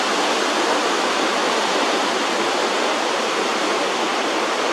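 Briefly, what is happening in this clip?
Heavy rainwater runoff after a typhoon cascading down a roadside rock face like a waterfall: a steady rush of falling water.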